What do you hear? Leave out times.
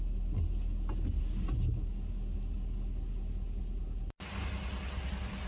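Steady low rumble of a vehicle engine idling, heard from inside the car.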